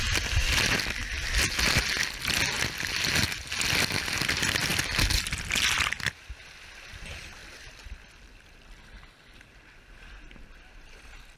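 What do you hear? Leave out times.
Water rushing and sloshing around a rider sliding down a water-park slide, heard close up on a body-worn camera.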